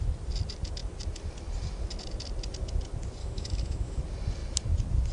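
Small folding knife shaving thin curls off a wooden stick to make a feather stick: a quick series of short, irregular scraping strokes, with one sharper click about four and a half seconds in, over a low rumble.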